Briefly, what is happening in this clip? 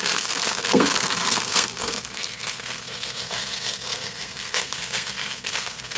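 Packaging crinkling and rustling continuously as the pieces of a boxed figure are unwrapped by hand.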